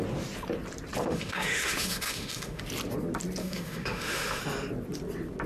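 Paper card being handled and rustled close to the microphone, with several sharp taps and knocks in the first two seconds and a longer rustle about four seconds in.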